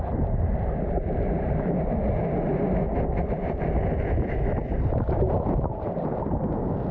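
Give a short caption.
Breaking surf churning over a submerged action camera: a loud, steady, muffled rush of turbulent water and bubbles.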